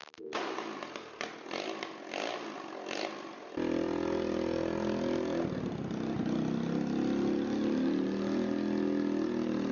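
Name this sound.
go-kart engine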